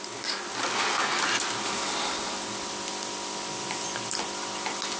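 TT-scale Piko class 106 diesel model locomotive running on the layout: a faint steady electric motor hum, with a few light clicks of the wheels over the track.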